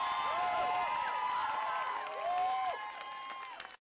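Crowd cheering, whooping and clapping. It grows quieter near the end and cuts off abruptly.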